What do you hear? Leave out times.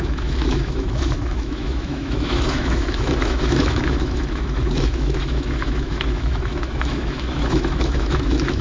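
Mountain bike riding along a dirt trail: a steady low rumble of tyres and wind noise, with frequent small rattles and clicks from the bike.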